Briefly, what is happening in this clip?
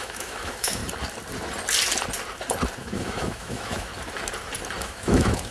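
A ridden horse's hoofbeats: a long run of soft, irregular hoof strikes on arena ground as it keeps moving forward.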